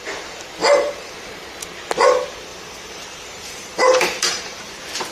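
A dog behind a closed door barks three times in short, pitched yelps, an excited greeting as someone comes to the door. The door handle clicks near the end.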